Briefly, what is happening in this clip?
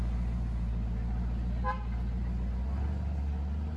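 Motorbike engines running amid traffic.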